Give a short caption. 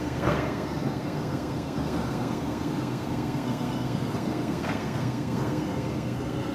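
Rib-type roofing-sheet roll forming machine running with a steady mechanical hum and whine as it forms metal sheet.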